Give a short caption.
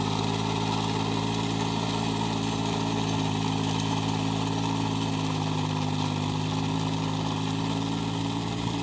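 Sonalika mini tractor's diesel engine running steadily under load, driving a rear rotavator that churns through the soil. The sound fades gradually as the tractor moves away.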